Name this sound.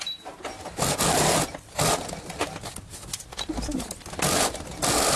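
sewing machine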